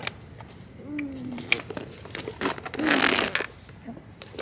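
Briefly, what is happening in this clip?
Short bursts of a person's voice, several in a row, each with a breathy hiss, with a few light clicks between them.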